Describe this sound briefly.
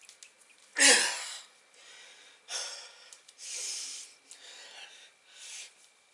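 A man's heavy, strained breathing under exertion while bending a steel bolt by hand.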